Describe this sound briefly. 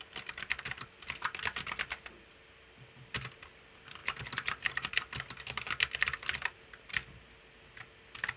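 Fast typing on a mechanical keyboard with round typewriter-style keycaps.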